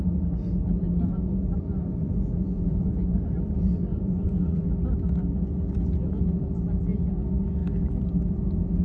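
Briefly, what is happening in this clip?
Jet airliner cabin noise during taxi, heard inside the cabin: a steady engine drone with a constant low hum and an even rumble underneath.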